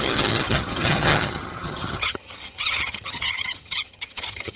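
Box cutter slicing along the packing tape of a cardboard box, then the flaps pulled open and the bubble wrap inside rustling and crackling under a hand from about halfway through.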